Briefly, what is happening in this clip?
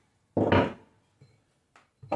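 The halves of a hand-sawn log knocking and shifting on a wooden workbench: a series of separate wooden knocks.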